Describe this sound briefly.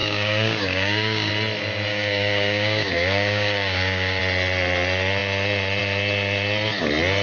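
Stihl 070 two-stroke chainsaw cutting through a felled mahogany log under load.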